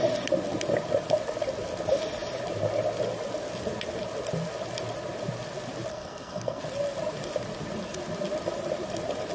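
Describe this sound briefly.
Scuba regulator underwater.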